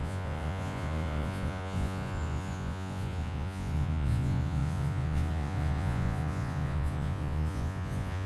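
A motor vehicle's engine running on the street under general traffic noise, a low rumble that swells about halfway through.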